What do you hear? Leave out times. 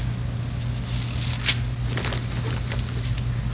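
A steady low hum.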